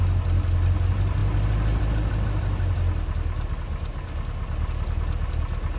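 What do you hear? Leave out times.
1977 Corvette's L82 small-block V8 idling steadily, heard with the hood open.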